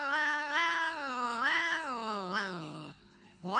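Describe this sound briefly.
Tabby cat yowling.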